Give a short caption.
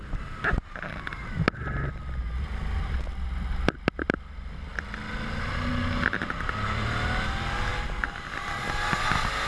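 Motorcycle engine running under way, its pitch rising and falling repeatedly as it speeds up and changes gear, over heavy wind rumble on the camera microphone.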